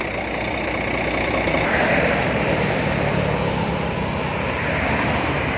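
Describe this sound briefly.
Heavy trucks and passing road traffic running, with a drone of engines that rises and falls as vehicles go by. Four short bursts of air-brake hiss cut through.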